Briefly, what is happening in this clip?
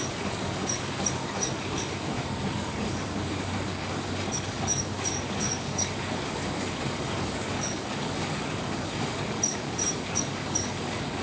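Ham sausage production machine running: a steady mechanical hum and rattle.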